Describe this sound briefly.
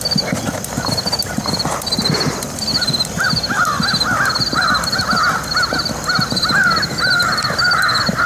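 A horse's hoofbeats thudding softly on sand arena footing as it canters and trots.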